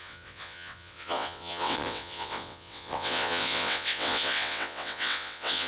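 Crinkling and crackling of clear plastic wrap and packaging being handled and pulled open, starting after a quiet first second, with a sharp snap about two seconds in.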